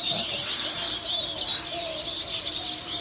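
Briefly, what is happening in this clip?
Many small birds chirping and twittering at once in a dense, continuous chorus.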